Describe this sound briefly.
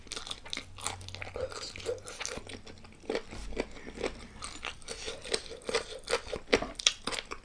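Close-miked eating: a person biting and chewing crisp food, with repeated irregular crunches and wet chewing throughout, and louder crunching bursts here and there.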